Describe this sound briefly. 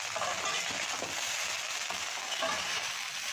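Chicken fried rice sizzling in a wok while a steel spatula stirs and tosses it, the spatula scraping and clicking against the pan at irregular moments.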